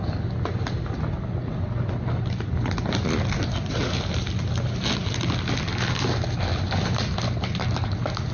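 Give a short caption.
A cat pawing at and biting crinkly toy packaging.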